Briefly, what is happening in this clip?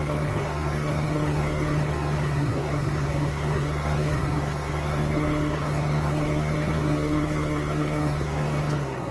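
Yamaha ET500 two-stroke portable generator engine running steadily and smoothly.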